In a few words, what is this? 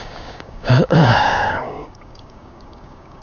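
sigh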